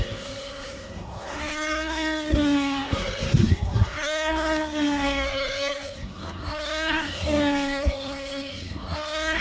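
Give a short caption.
RVJET flying wing's 900 kV electric motor and pusher propeller whining in flight.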